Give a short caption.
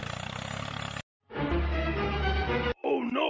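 Small electric gear motor of a homemade toy tractor running steadily as it drives through loose soil, towing a loaded trolley.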